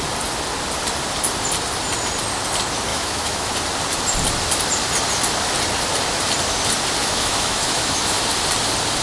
Krumhornet, Östersund, Sverige - Krumhornet backyard
The wind in the trees. Birds busy. Definitively more than two, maybe four, more?
The calmness. The waves of winds coming and going. It´s not warm, but neither cold. Good I have a jacket on. That tree in the middle, why has it that leaning pole? The common fields behind. Children must love it here. But not today. There´s a plane in the sky. With people. Where do they come from? Tourists, going to the high mountains? Focused listening, global listening. I lose my focus often. It is calm and safe here. More warm inside of course, but I will come back there soon. Good with the air here in Jämtland. Breathing the air from the mountains. Good. Keep doing it. Listening. Recording. Now waves again. Am I at the sea? The crow reminds me not. But definitely calm waves. Of wind. In the trees.